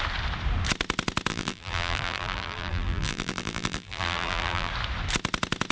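M240L 7.62 mm belt-fed machine gun firing three short bursts of several rounds each, each burst under a second long, with echo carrying between the bursts.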